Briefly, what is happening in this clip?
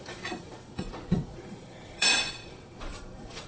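Kitchen knife clinking and knocking against a ceramic plate as an onion is cut on it: a few light knocks, and two sharp clinks.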